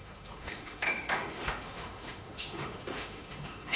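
Red siskins calling: a series of short, thin, high chirps a few tenths of a second apart, with a louder burst of calls near the end.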